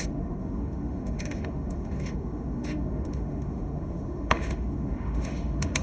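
Metal spoon spreading mashed avocado onto toasted baguette: short, scattered scrapes of the spoon against the crisp toast, over a steady low background rumble.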